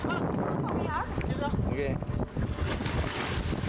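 Wind rumbling on the microphone over the sea, with a splash of water beside the boat about three seconds in as a swimmer goes into the water.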